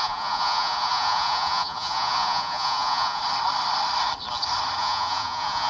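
Shack Hack ghost box, a portable Radio Shack radio modified to scan through the stations without stopping, putting out a steady, loud hiss of static. The hiss drops out briefly a few times as the tuner sweeps.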